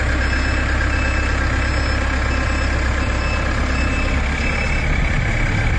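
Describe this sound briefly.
Tracked drilling rig with a regular warning beeper sounding.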